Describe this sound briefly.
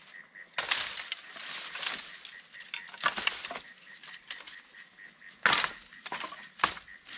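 Dry sticks and brush crackling and snapping.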